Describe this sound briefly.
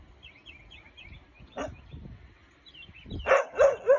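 Weimaraner puppy barking in short bursts of two to four barks.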